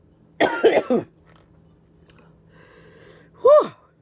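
A woman coughing hard, a quick cluster of coughs about half a second in, then a short voiced grunt rising and falling in pitch near the end, while she eats mussels in very spicy sauce.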